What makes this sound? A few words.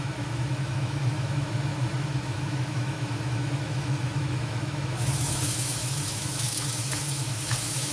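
frying food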